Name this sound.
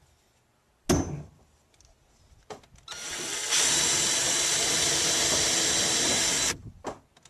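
cordless drill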